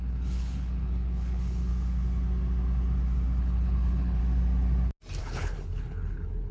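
Steady low drone of an idling diesel truck engine, slowly getting a little louder. About five seconds in it breaks off abruptly and gives way to a quieter, rougher engine rumble.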